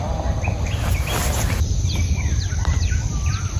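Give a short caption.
Birds calling, many short chirps and whistles, over a steady low rumble.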